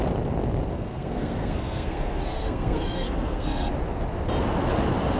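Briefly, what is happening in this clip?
Airflow buffeting the camera microphone of a paraglider in flight, a steady low rumble throughout.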